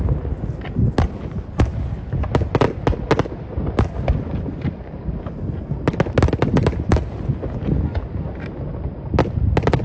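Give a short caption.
Fireworks going off in quick succession: many sharp bangs and crackles over a low rumble, bunched in dense clusters with short lulls between.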